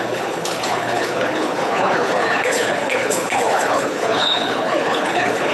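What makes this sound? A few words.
voices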